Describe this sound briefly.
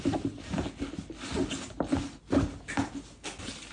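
Handfuls of young radish greens and spring cabbage dropped into a plastic kimchi container.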